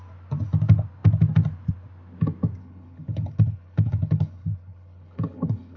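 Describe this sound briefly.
Typing figures on a computer keyboard: quick, irregular runs of key clicks over a steady low hum.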